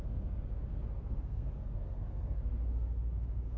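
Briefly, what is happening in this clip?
Inside the cab of a MAN TGX 470 lorry at motorway speed: its straight-six diesel runs steadily with a deep drone over tyre and road noise.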